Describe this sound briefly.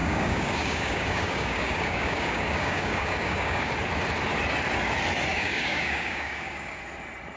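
Avanti West Coast Class 390 Pendolino electric express passing at high speed.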